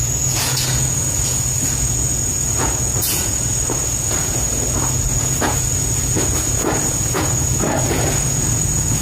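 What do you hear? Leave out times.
An insect trilling steadily at a high pitch, over a faint low hum, with a dozen or so short light knocks and clicks scattered through it.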